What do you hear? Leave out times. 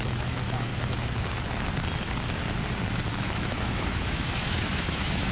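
Heavy rain falling on wet pavement alongside road traffic: a steady hiss of rain over a low rumble of car engines.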